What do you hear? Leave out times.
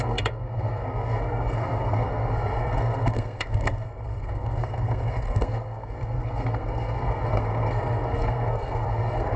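Wind and road rumble picked up by a handlebar-mounted camera on a moving bicycle: a loud, steady noise with a low hum, broken by a few short knocks and brief dips.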